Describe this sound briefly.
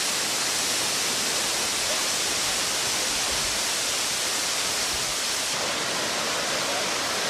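Rocky Brook Falls, a tall waterfall, making a steady roar of falling water.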